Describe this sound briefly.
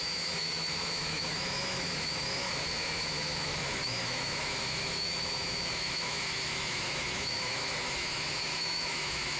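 Syma X5C quadcopter's four small brushed motors and propellers whining steadily in flight, loud and close as picked up by its own onboard camera; the high pitch wavers slightly up and down.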